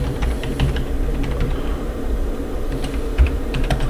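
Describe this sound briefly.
Typing on a computer keyboard: a run of separate key presses over a steady low hum.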